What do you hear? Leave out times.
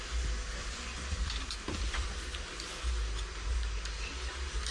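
Compact RV refrigerator door opened and swung shut.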